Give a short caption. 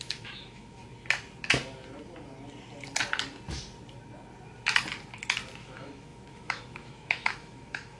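Small plastic slime container being bitten and twisted at its lid, giving irregular clusters of short, sharp plastic clicks and crackles: the lid is stuck and won't come off.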